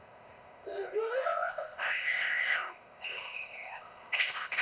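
A baby laughing and squealing in four bursts, starting with a long rising squeal about a second in, followed by quick pulsing giggles.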